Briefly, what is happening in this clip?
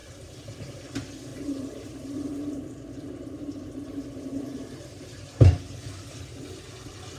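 Kitchen faucet running into a stainless steel sink while dishes are rinsed and scrubbed by hand.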